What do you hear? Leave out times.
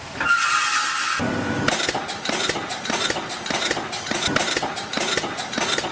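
Wire mesh cable tray welding machine running.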